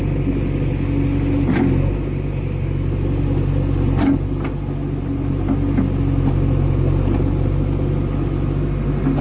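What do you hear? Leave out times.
JCB 3DX backhoe loader's diesel engine running steadily.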